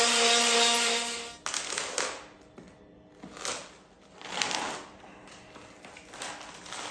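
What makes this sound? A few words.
cast saw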